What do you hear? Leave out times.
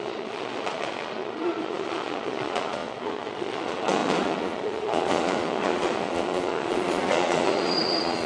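JR Kyushu 415 series electric multiple unit running in along the platform.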